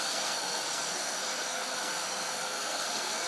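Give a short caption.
Vacuum cleaner running steadily while its floor nozzle is drawn over a cat's fur: a loud rush of air with a steady high whine on top.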